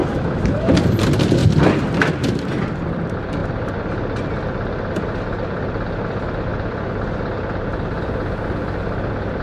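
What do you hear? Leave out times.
Heavy truck engine idling steadily.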